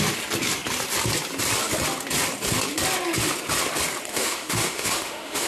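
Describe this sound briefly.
Metal strainer ladle knocking and scraping against a perforated aluminium colander as fried pieces are tipped in and pushed about.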